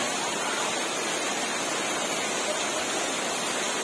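Steady rushing noise of water, even and unbroken, with no separate events.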